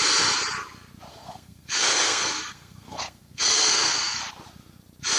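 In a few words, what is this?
breathing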